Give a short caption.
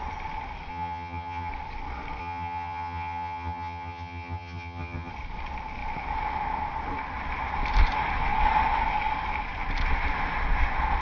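Mountain bike rolling fast down a rough gravel singletrack, heard from a camera mounted on the bike or rider.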